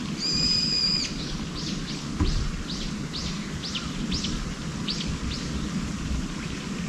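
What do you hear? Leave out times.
Birds calling.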